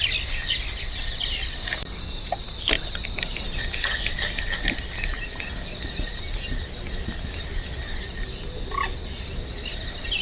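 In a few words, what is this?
insect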